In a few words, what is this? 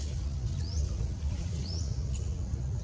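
animal chirp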